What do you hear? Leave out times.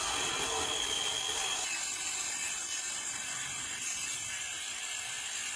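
Handheld electric circular saw cutting across a thick wooden beam.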